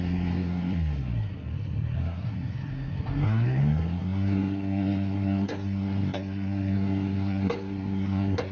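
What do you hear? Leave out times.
Engine of a hydraulic concrete pile-press rig idling with a steady rapid knock.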